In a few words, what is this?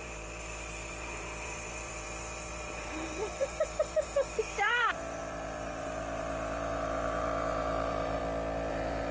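nebulizer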